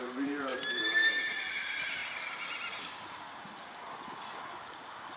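A horse whinnying: one long high-pitched call starting about half a second in and fading out over about two seconds.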